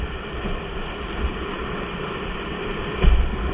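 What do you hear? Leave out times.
Whitewater rapids rushing around a kayak, picked up by a GoPro's microphone.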